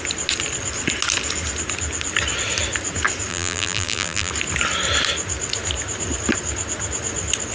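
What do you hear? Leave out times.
Close-up sounds of a person eating fish head curry and rice by hand: soft wet chewing and smacking with scattered sharp clicks. A faint steady high-pitched whine runs underneath.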